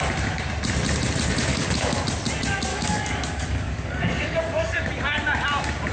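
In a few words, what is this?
paintball marker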